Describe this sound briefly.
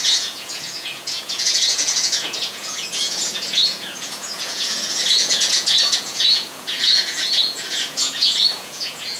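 Eurasian tree sparrows chirping.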